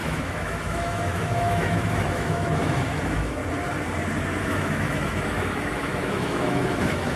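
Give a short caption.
Model train running along the track: a steady whir from the small electric locomotive and its wheels on the rails, with a faint high tone that comes and goes.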